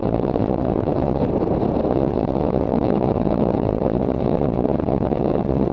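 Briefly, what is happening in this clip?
Steady wind rush over the microphone of a Honda CB400 Super Bol d'Or motorcycle under way, with the bike's inline-four engine running beneath it.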